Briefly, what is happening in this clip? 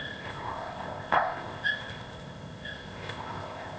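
Pilates reformer in use for leg presses.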